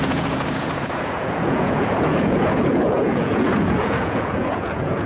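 A light helicopter's rotor and engine hum steadily at first. About one and a half seconds in, this gives way to the loud, rumbling noise of a fighter jet flying by, which swells and then eases toward the end.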